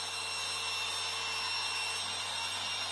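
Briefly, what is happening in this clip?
Dual-action machine polisher running steadily with a steady motor whine and hum, its white foam finishing pad buffing an alloy intake plenum during the final finishing-polish stage.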